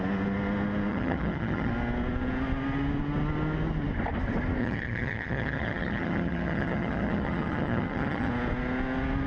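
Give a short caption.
Racing kart's two-stroke engine heard from on board at full race pace, its revs climbing along each straight and dropping away into each corner, over and over.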